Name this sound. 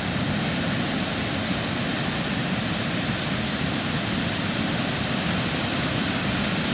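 rushing water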